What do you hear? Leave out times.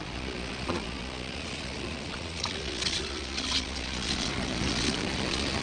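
Hands swishing and rubbing rice grains in a pot of water.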